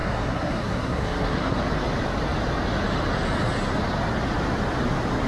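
Large waves breaking on a rocky shore: a steady, deep rush of surf with no single crash standing out.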